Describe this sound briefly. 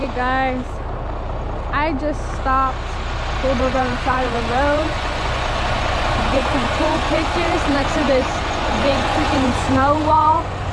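Freightliner semi truck's diesel engine idling steadily. Short voice-like sounds, rising and falling in pitch, come and go over it several times.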